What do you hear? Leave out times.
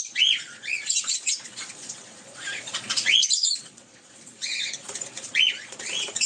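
A flock of lovebirds chirping: many short, high calls repeated over and over, with wing flaps as the birds fly to and from the perch.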